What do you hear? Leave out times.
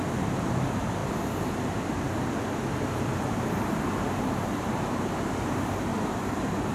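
Steady road traffic noise with a low engine hum from vehicles on the street.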